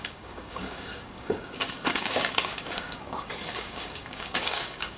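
Paper crinkling and rustling in several short bursts as the food on it is shifted about.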